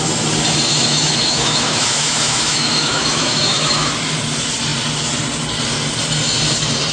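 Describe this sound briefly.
Oxy-fuel cutting torch blowing a steady rushing hiss as it burns out a locomotive boiler rivet, gouging the metal around it to enlarge the hole so the rivet can be punched through.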